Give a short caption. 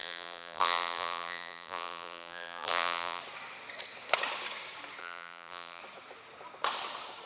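Badminton rackets striking a shuttlecock back and forth in a fast doubles rally.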